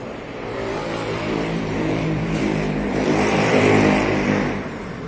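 A motor vehicle passing close by: its engine hum builds over a few seconds, is loudest shortly before the end, then fades quickly.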